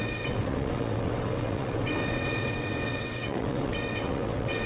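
Electrocautery unit sounding its high activation tone while cautery current is applied to stop bleeding at a skin biopsy site. The tone is held about a second, then for about a second and a half, then comes in two short beeps near the end as the current is switched on and off.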